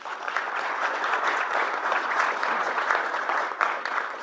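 Audience applauding: steady dense clapping that starts suddenly and cuts off near the end.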